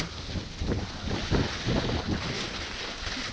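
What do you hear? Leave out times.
Mountain bike rolling fast over a gravel track, the tyres rumbling over stones and wind buffeting the microphone.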